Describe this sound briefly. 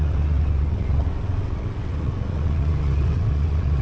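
Can-Am ATV's Rotax V-twin engine running at low speed, a steady low drone, as the machine crawls along a muddy, puddled trail.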